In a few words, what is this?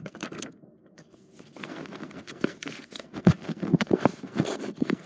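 handling noise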